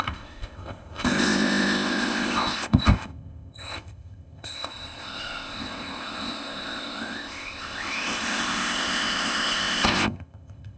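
A handheld electric power tool running in two spells. The second spell is longer, with a whine that rises and then holds steady.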